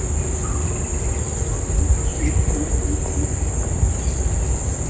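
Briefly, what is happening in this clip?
A steady, high-pitched chorus of insects, trilling without a break, in the trees around a weaver ant nest.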